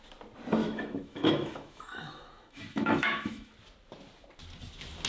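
Wooden boards and a plastic tool case being handled and moved about on a chipboard floor: a series of irregular hollow knocks and scrapes, the loudest about a half and one and a half seconds in.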